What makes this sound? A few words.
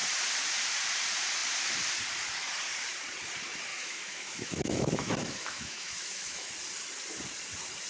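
hail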